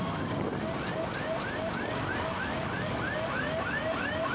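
Kawasaki Rouser RS200 motorcycle running on the road, with wind noise, under a fast warbling siren-like tone of about four or five rising chirps a second that starts at the beginning and keeps on.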